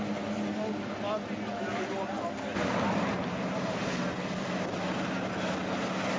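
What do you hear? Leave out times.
Engines of classic cars running as they cruise slowly past at low revs, first a 1957-style Chevrolet hardtop.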